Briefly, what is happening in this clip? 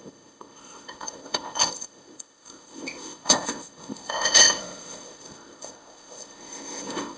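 Blacksmith's steel tongs clinking against a hot steel leg clamped in a vise as the leg is twisted straight. A handful of light, scattered metal clinks.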